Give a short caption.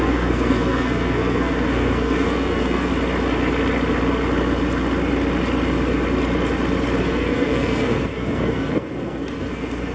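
Steady low drone of a ship's engine working on the harbour water.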